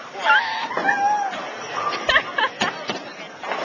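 High-pitched wordless voice squeals in the first second and a half, then a few sharp knocks amid the bowling-alley din.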